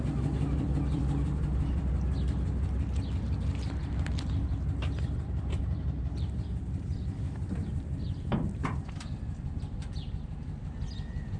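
Vehicle engine idling with a steady low hum that weakens in the second half, birds chirping over it, and two sharp knocks about eight and a half seconds in.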